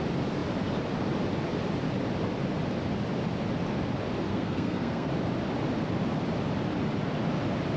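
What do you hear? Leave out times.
Wide, low river waterfall: white water pouring over a rocky ledge, a loud, steady rushing of water.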